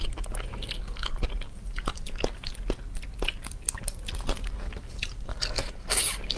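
Prawn shells crackling and clicking as they are peeled off by hand and bitten, with chewing, in a dense run of small clicks and a longer crunch about six seconds in.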